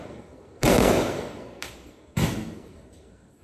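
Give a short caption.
A multi-shot consumer fireworks cake firing.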